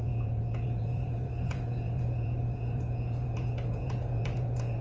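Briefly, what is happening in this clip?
Steady low hum of aquarium equipment such as an air pump.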